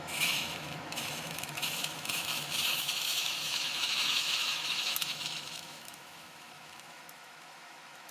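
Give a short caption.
Burning magnesium turnings in a crucible with a steady hiss.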